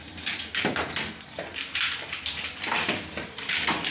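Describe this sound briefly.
Two Dalmatians eating from metal bowls: irregular chewing and the clink and scrape of the bowls as they eat.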